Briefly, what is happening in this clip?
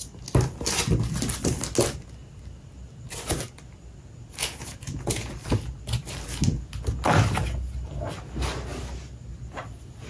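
Plastic packaging crinkling and rustling as merchandise is unwrapped and handled, with irregular knocks of cardboard boxes and items on a tabletop.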